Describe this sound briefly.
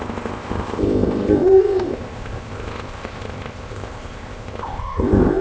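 Mother cat purring steadily while she nurses her newborn kittens.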